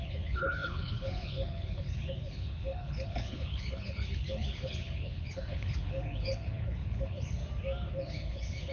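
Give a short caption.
Several birds chirping outdoors.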